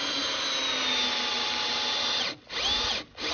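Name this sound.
cordless drill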